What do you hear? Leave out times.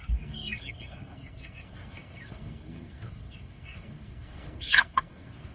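A flock of young hens (pullets close to laying age) clucking and chattering in many short overlapping calls.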